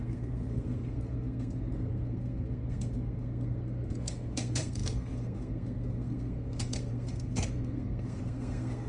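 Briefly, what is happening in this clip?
A steady low hum, with about eight scattered sharp clicks and snips from artificial flower stems being handled and worked into a foam flower ball.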